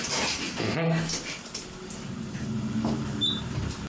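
Hydraulic elevator car travelling down, a low steady hum in the cab, with a short faint high beep near the end.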